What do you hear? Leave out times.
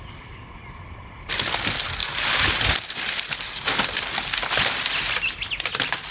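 Footsteps crunching and rustling through dry fallen palm fronds and leaf litter.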